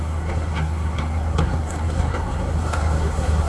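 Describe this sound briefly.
Diesel engines of a wheeled excavator and a dump truck running with a steady low drone.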